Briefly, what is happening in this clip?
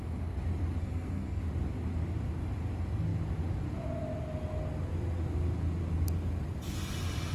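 R46 subway train starting off from an elevated station.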